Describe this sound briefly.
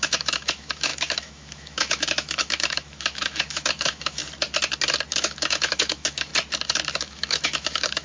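Fast, continuous typing on the Akko Sakura Jelly 3087 tenkeyless mechanical keyboard, a dense clatter of keystrokes with a few brief pauses.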